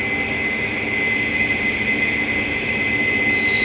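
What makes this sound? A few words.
table saw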